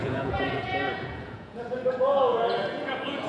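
Indistinct voices echoing in a school gymnasium, with a basketball bouncing on the hardwood floor.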